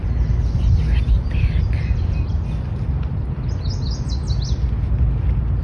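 Outdoor ambience of a steady low rumble with small birds chirping, including a quick run of high chirps about three and a half to four and a half seconds in.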